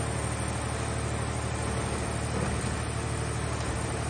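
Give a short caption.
Car scrap baler's hydraulic power unit running with a steady drone while its grab presses down a car shell.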